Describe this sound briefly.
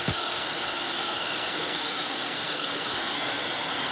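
Vacuum cleaner running with its hose on a Lego turbine engine, the suction spinning the engine's plastic turbine.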